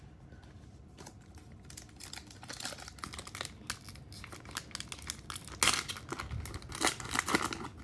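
Foil wrapper of a Panini Revolution basketball card pack being torn open and crinkled. It starts about one and a half seconds in with dense crackling rustles, and the loudest rips and crinkles come near the end.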